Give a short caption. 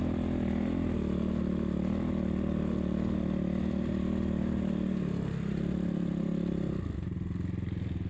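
Enduro motorcycle engine running under load, its revs rising and falling with the throttle.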